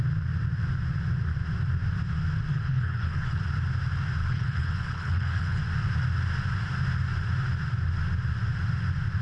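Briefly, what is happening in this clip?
A V1600-class jokkis car's engine heard onboard, pulling steadily as the car drives the ice track.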